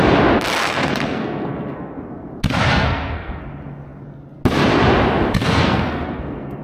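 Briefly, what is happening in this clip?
Four-inch canister shell fireworks going off one after another from a fused rack.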